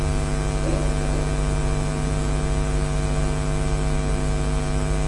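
Steady electrical mains hum: a constant drone of several fixed tones over a low buzz.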